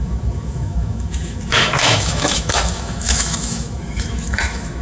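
Metal spoon scooping and scraping cornmeal into a measuring cup, a run of short scrapes and clicks about one and a half seconds in and a sharp click near the end.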